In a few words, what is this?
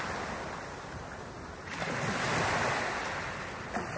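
ocean waves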